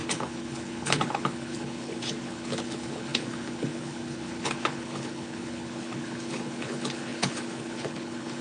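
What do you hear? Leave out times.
Light, irregular clicks and taps of small drone frame parts, a 3D-printed TPU camera mount and frame plates, being handled and fitted together by hand, with two sharper ticks late on. A steady low hum runs underneath.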